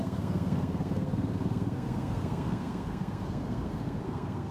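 Motorcycle engines running close by in street traffic: a steady, low pulsing sound that eases slightly in the second half.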